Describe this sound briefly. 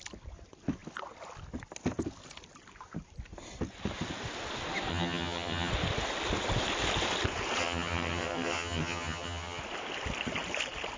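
Open canoe on a river: scattered light splashes and knocks of paddling on calm water.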